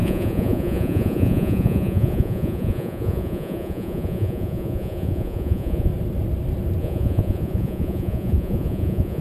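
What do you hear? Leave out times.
Wind rushing over the action camera's microphone and the rumble of a mountain bike's knobby tyres rolling on asphalt while riding.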